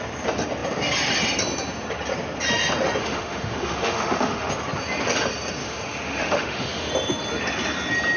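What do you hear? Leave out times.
Pakistan Railways passenger coaches rolling past, with their wheels clicking and knocking irregularly over the rail joints under a steady rumble.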